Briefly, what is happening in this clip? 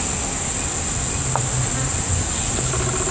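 Insect chorus: a steady, unbroken high-pitched drone. Faint short chirps and calls come and go beneath it.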